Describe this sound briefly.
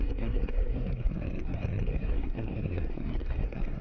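Motorcycle riding at a steady cruising speed: a constant engine drone mixed with wind rushing over the microphone.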